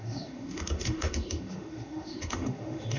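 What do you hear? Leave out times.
Computer keyboard being typed on: a quick, irregular run of faint key clicks.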